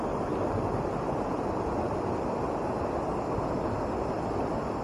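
Steady rush of a trout stream's flowing water, an even noise that holds at the same level throughout.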